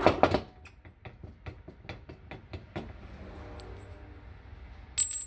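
Steel washers and a nut clinking against the wheel's metal hub and spindle as they are handled and fitted: a quick flurry of sharp clinks, then a run of lighter ticks, and one sharp ringing clink near the end.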